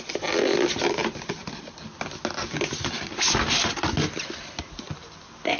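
Card sleeve being slid off a cardboard box: dry scraping and rubbing of card on card, in a few strokes, the loudest about three and a half seconds in.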